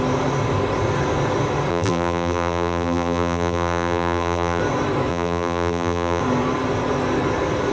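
Steady machine-like hum and hiss, with one sharp click about one and a half seconds in.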